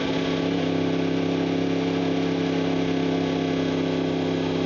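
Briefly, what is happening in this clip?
2015 Yamaha R1M's crossplane-crank inline-four (CP4) engine running steadily through an Akrapovic exhaust.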